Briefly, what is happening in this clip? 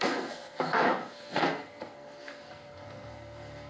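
Fiberglass wing mold halves being pried and pulled apart.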